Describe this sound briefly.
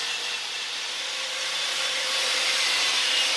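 Angle grinder with a wire cup brush scouring flaking rust and paint off a rusty steel shell.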